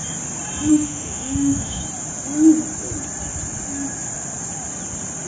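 Steady high-pitched insect drone, with about five short, low hooting bird calls spaced a second or so apart.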